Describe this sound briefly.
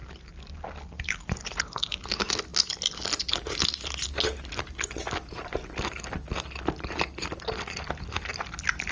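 Close-miked chewing and biting of soy-sauce-marinated raw shrimp (ganjang saeu-jang), with many small clicks and crackles of the mouth and food.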